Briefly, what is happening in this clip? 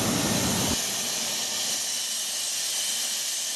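Passenger coaches rolling along the track, a steady rumble.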